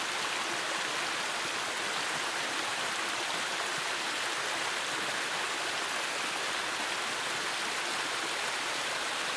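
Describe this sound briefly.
Small waterfall sliding and splashing over rock slabs into a creek: a steady, even rush of water, bright and hissy with little low rumble.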